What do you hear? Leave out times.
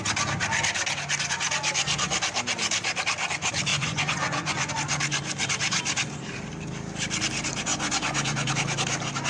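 Fine wet sandpaper rubbed by hand in quick back-and-forth strokes over an etched copper plate, a fast, even scratching that polishes the raised etched image to a shine.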